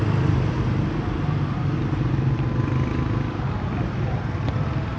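Steady low mechanical rumble in the background, with a faint click about four and a half seconds in as drill parts are fitted into the plastic housing.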